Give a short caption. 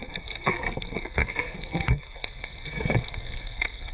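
Muffled underwater sound picked up by a camera in its underwater housing: a steady water hiss with irregular sharp knocks and clicks.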